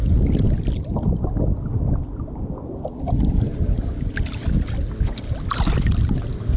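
Water sloshing around a hand holding a snook in the river beside a boat to revive it, with wind rumbling on the microphone. About five and a half seconds in, a sharper splash as the fish kicks at the surface.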